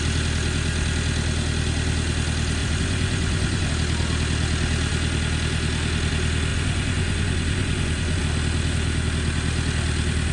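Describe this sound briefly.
Massey Ferguson tractor engine running steadily at low revs, an even unchanging hum.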